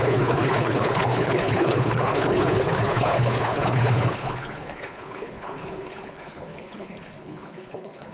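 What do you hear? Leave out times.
Toilet flushing.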